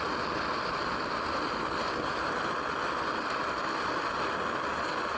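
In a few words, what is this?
blowtorch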